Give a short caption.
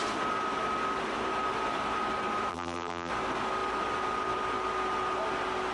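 JR 205 series 600 electric multiple unit heard from inside the car while running: a steady running noise with a level motor-and-gear whine, the train holding a nearly constant speed.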